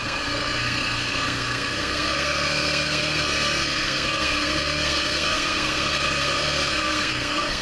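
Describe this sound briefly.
Yamaha Raptor 350 ATV's single-cylinder four-stroke engine running on the trail.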